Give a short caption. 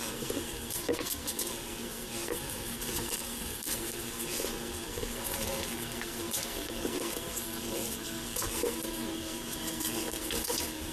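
Plastic Lego bricks being sorted and pressed together by hand: scattered sharp clicks at irregular intervals.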